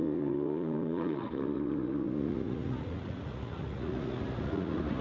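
BMW M4 F82's twin-turbo straight-six with an Akrapovic exhaust accelerating away, its pitch climbing steadily. About one and a half seconds in, the pitch drops sharply at an upshift. The engine then climbs again and fades, giving way to a steady noisy rumble.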